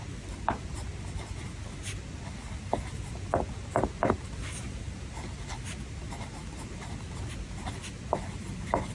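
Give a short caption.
Fountain pen writing on planner paper: a faint, steady scratch of the nib, broken by a handful of short light ticks and taps.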